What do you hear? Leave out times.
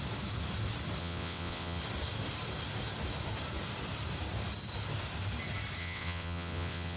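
Freight train passing out of sight: a steady low rumble of the cars on the rails, with high-pitched wheel squeals coming and going several times.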